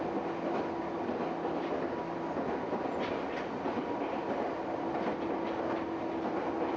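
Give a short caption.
Meitetsu 6000 series electric train running, heard from inside the car: wheels clicking over rail joints under a steady hum of motors and gears.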